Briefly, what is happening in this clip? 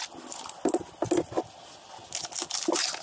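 Locking C-clamps being set and tightened on a knife handle's epoxy glue-up.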